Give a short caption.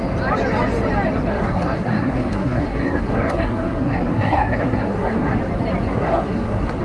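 Airbus A321 cabin noise on final approach: the steady rush of engines and airflow with a faint constant hum.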